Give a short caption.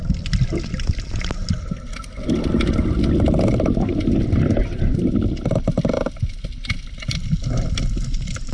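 Underwater sound of a swimmer moving through the water: a low rumble of water movement with many small clicks and crackles.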